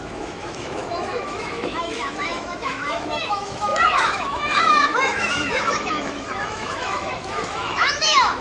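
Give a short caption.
A crowd of children playing, many voices talking and shouting over one another, with a few high squeals.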